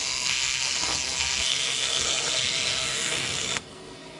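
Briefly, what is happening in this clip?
Welding arc on aluminium plate, buzzing with a steady hiss as the hull pieces are tacked together.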